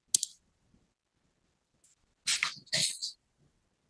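A single sharp click about a third of a second in, then, near three seconds in, two short hissy noises about half a second apart, like small handling noises close to a microphone in a quiet room.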